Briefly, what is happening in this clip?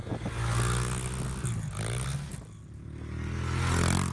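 Honda CRF70 pit bike's small single-cylinder four-stroke engine revving up and dropping back again and again as it is ridden round a dirt track, with several rushes of noise as it passes close.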